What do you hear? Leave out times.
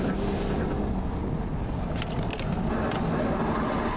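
Car engines held at high revs, their pitch rising and falling in long pulls, with tyre noise from a Nissan Skyline drifting ahead, heard from inside the following car.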